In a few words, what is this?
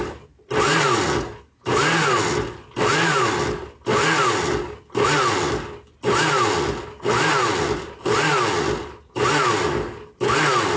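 blender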